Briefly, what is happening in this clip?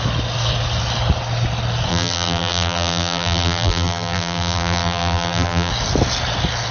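Heavy diesel engine of a crawler bulldozer working an earth heap, with a steady low drone and scattered clanks.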